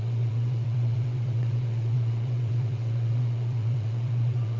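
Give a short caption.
A steady low hum with a faint even hiss, unchanging throughout.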